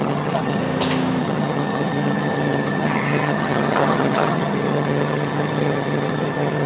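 Okuma LB9 CNC turning center running in automatic cycle: a steady, smooth machine hum with a thin high whine, broken by a few short clicks and knocks, two of them close together about halfway through.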